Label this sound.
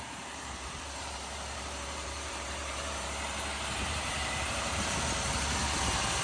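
truck engine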